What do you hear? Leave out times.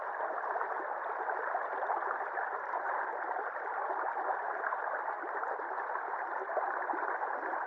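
Shallow river water running and gurgling steadily over and around a low concrete sill.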